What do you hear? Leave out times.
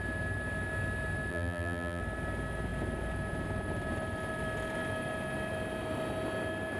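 Airbus AS350 A-Star tour helicopter heard from inside the cabin as it comes in to land: a steady turbine whine with several high tones over the dense rotor and engine noise.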